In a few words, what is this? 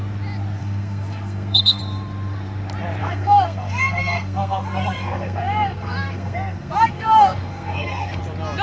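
voices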